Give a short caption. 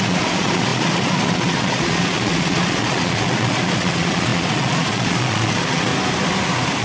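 Several N-scale model trains running at once around the layout and helix: a steady whirr of small motors and wheels rolling on the rails.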